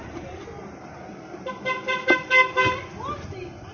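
A vehicle horn honks in four or five quick toots about halfway through, over a background of street noise.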